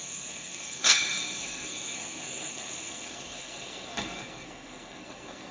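Automatic rotary bottle rinsing machine running, with a steady hiss from its rinse jets and two sharp clanks: a loud one about half a second in and a smaller one about three and a half seconds in.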